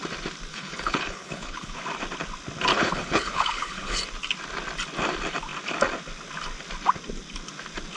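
Daiwa spinning reel being cranked by hand during a retrieve: faint, irregular small clicks and scratches from the reel, with a couple of sharper ticks near the end.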